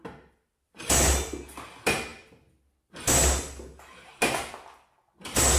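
Large slide hammer's weight slammed back against its end stop five times, about a second apart: sharp metallic clangs, each with a short ringing tail. The hammer is pulling on an injector-puller adapter threaded into a diesel injector clamped in a vise.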